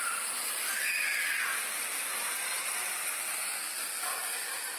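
Small gas burner flame hissing steadily, the hiss swelling briefly about a second in.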